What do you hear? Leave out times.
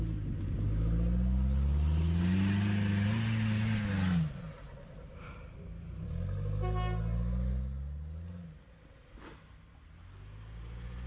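Off-road pickup truck engines revving up and down over and over as they work along a rough dirt track, with tyre and gravel noise on the harder pulls.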